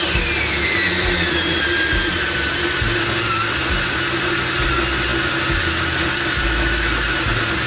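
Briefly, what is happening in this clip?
Circular saw driving a Prazi beam cutter chain bar, running and cutting lengthwise through a log.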